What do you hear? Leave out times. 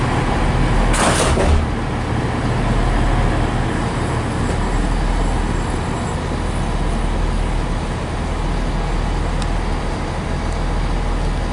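Passenger train running, heard from inside the carriage: a steady low rumble.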